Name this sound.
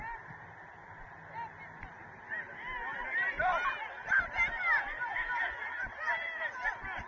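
birds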